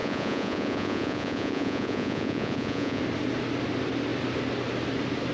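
Steady rushing air noise from a large evaporative (swamp) cooler fan.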